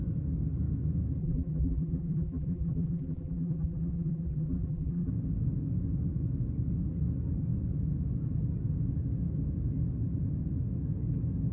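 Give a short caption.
Steady cabin noise inside a Boeing 737-800 climbing after takeoff: the low rumble of its CFM56-7B engines mixed with airflow over the fuselage.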